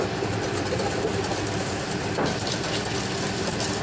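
Wire whisk beating thickened egg yolks and sugar in a stainless steel bowl over a double boiler, quick scraping strokes against the metal over a steady background hum. A louder metallic knock comes about two and a half seconds in.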